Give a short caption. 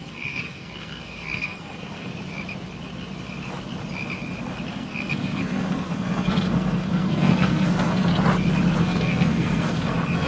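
A chorus of frogs and crickets calling steadily, while a car engine comes closer and grows louder.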